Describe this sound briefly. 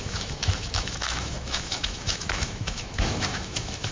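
Hands patting and pressing a slab of puff pastry dough wrapped in cling film on a stainless steel worktop: irregular soft taps, a few sharper ones, with crinkling of the plastic film.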